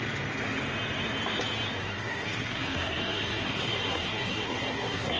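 Steady din of busy street traffic around a roadside food stall, with a few faint clicks and a short high-pitched sound near the end.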